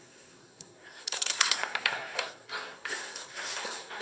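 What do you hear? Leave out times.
Backgammon play.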